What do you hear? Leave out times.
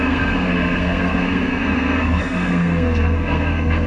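Honda Civic FD2 race car's four-cylinder engine heard from inside the cabin, running hard at high revs, the pitch climbing and falling again and again as the driver shifts gears.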